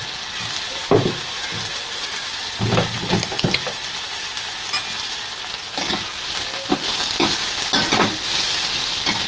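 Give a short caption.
Chopped onion, tomato and potato with turmeric and red chilli powder frying in oil in a steel pot: a steady sizzle, with a spoon clicking and scraping against the pot now and then.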